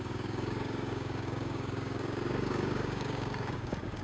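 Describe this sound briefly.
Small motorcycle engine puttering at idle.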